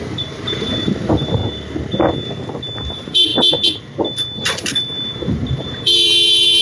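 Motorcycle horn, sounded in a few quick short beeps about three seconds in, then held in one long blast of about a second and a half near the end, over the rumble of wind and road traffic while riding. A faint, quick high-pitched beeping repeats underneath.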